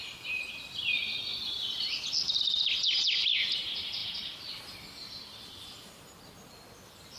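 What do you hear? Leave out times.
A songbird singing.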